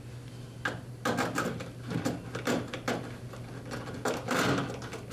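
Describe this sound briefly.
Flathead screwdriver unthreading the sheet-metal screws that hold a furnace's blower assembly support rails: faint, scattered metal clicks and scrapes.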